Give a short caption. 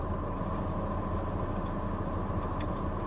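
Steady hum of a parked car's engine idling, heard from inside the cabin.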